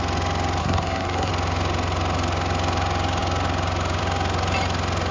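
Small asphalt paver's diesel engine running steadily under the load of a full hopper of asphalt, a loud even drone with a constant higher whine over it.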